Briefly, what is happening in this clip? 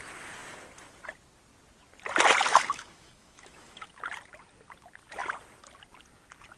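Water splashing in the shallows as a landed rainbow trout thrashes and hands work it in the water, in several short bursts.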